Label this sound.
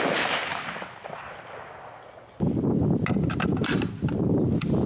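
shotgun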